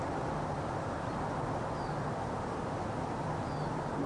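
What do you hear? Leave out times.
Steady low rumble of distant traffic.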